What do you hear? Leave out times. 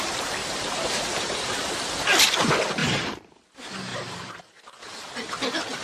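Fast river water rushing over rocks, a steady wash of noise.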